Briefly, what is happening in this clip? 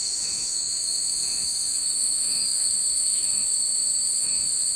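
Cicadas shrilling in a loud, unbroken high-pitched drone.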